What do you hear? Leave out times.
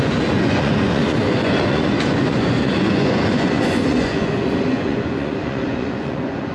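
Double-stack container train's well cars rolling past, a steady rumble and clatter of wheels on rail.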